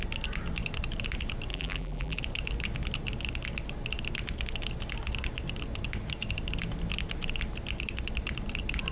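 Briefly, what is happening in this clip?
Continuous typing on a Neo65 gasket-mount mechanical keyboard with a carbon fibre plate, stock Gateron EF Curry linear switches, clip-in stabilisers, XMI Hangul keycaps and no internal foam: a steady, unbroken stream of keystrokes.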